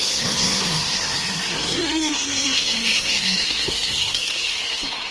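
Biscuit joiner's electric motor running at speed, then switched off and winding down, its whine falling steadily in pitch over about three seconds.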